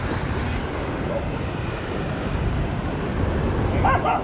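Wind buffeting the microphone, a steady low rumble, with a dog barking several times in quick succession near the end.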